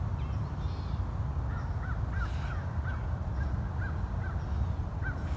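A bird calling in a run of short, clipped notes, about two a second, starting a little over a second in, over a steady low rumble.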